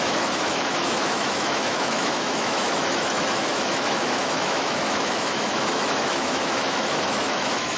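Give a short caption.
Food-processing machinery running.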